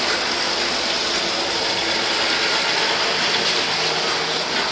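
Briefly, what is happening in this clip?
Converted KRD railcar set passing slowly at close range: a steady rattle and clank of wheels, bogies and couplings on the track.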